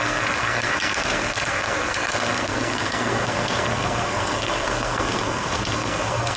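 Model train coaches rolling along the track: the metal wheels give irregular light clicks over the rail joints above a low steady hum.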